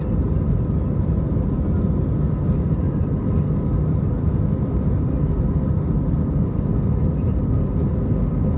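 Airbus A320 cabin noise in the climb after takeoff: a steady, loud rumble of engines and airflow, with a few faint steady whine tones over it.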